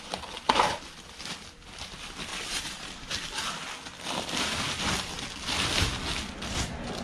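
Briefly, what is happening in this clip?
Clear plastic packaging wrap crinkling and rustling as it is pulled and handled.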